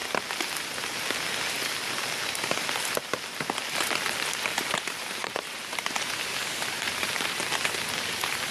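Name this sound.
rain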